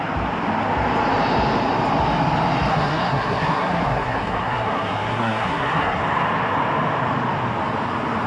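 Street traffic: vehicles driving by with their engines running, a steady traffic noise.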